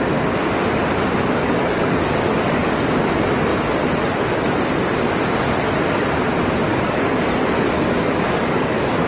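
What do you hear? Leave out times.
Mountain river flowing: a steady, even rush of water with no breaks or changes.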